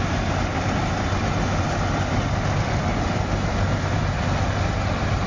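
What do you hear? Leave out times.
John Deere 5310 tractor's diesel engine running steadily while it powers a tractor-mounted combine harvester cutting paddy.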